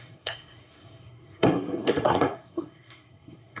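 Spatula scraping and knocking against a glass bowl to clear out the last of the melted chocolate. Two short clicks come within the first half-second, and a louder clattering, scraping stretch about halfway through.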